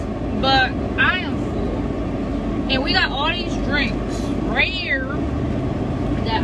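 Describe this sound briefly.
People talking inside a car, over the steady low rumble of the vehicle's cabin.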